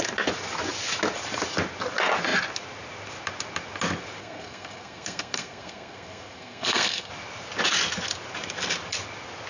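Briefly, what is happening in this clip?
Scattered clicks, taps and brief scrapes of plastic and metal laptop parts and a small screwdriver being handled during laptop disassembly, with a few sharp knocks among them and quiet gaps between.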